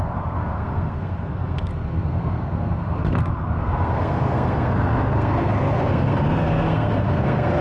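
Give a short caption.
Honda CB500X parallel-twin engine pulling away and accelerating.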